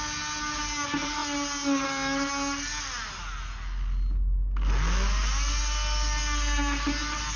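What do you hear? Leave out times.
Oscillating multi-tool with a brand-new blade cutting through a wooden boat's hull plank, a steady buzzing whine whose pitch wavers as the blade bites.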